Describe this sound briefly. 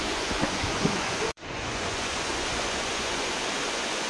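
Steady rushing of a small waterfall cascading into a rocky stream.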